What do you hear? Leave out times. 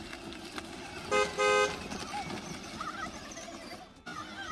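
Horn of a child's electric ride-on jeep giving two short toots in quick succession.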